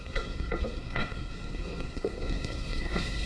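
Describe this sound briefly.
Liver frying in a pan with a faint steady sizzle while it is stirred, with a few sharp clicks of a utensil against the pan.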